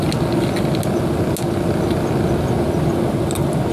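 A cat chewing dry kibble: a few short, sharp crunches, the strongest about one and a half seconds in, over a steady low hum.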